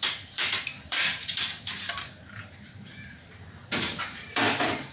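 Metal hand tools clinking and clattering as a screwdriver is picked up: a string of sharp, irregular metallic knocks, with the loudest about a second in and again near the end.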